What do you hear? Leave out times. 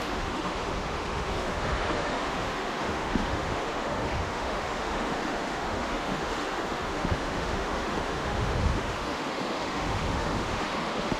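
Steady rush of a shallow mountain river flowing over a rocky bed.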